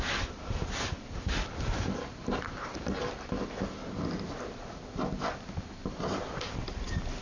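Hands pressing and gathering shortcrust pastry dough on a floured silicone mat: irregular soft pats, knocks and rustles.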